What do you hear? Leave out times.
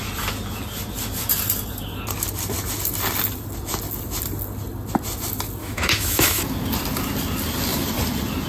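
Crinkling of a paper tea packet and dry loose tea rattling against glass.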